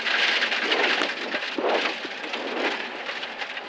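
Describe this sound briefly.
A rally car driving fast on a gravel stage, heard from inside the cabin: a steady hiss and rattle of gravel and road noise, with scattered sharp clicks of stones striking the car.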